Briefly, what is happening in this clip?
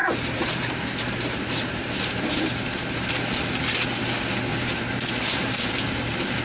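Pembroke Welsh Corgi puppies scuffling and playing on a newspaper-lined floor: rustling paper and pattering paws, over a steady low hum.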